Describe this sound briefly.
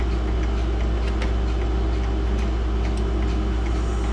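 A mechanical clock ticking steadily over a low, constant hum, with faint small clicks of metal parts being handled.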